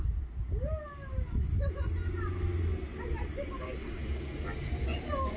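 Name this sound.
vocalization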